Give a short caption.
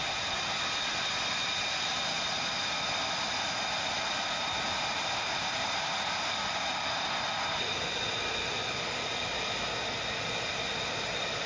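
F-35B Lightning II jet engine running at taxi power.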